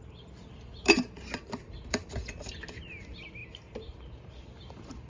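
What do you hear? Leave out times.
Drink-mix powder is shaken from a foil packet into a steel canteen cup.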